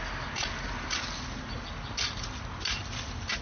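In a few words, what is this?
hoe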